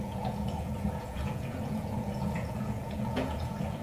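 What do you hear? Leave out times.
Fiberglass bathtub draining: a steady low rush of water running down the drain, partly picked up through the tub's shell by a contact mic, with a couple of brief clicks.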